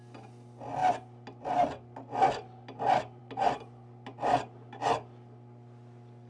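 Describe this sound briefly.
Triangular metal hand file rasping across the inside bow of a cast trigger guard, knocking off casting scale.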